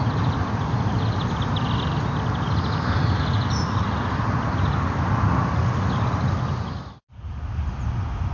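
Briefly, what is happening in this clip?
Outdoor ambience of birds chirping and trilling over a steady low rumble.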